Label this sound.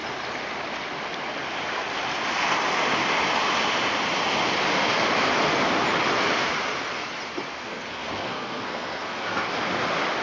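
ocean surf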